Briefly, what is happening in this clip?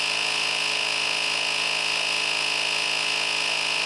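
Small electric air compressor running steadily, pumping a tyre up toward 70 psi.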